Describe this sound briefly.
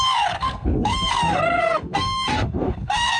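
Red-crowned cranes calling.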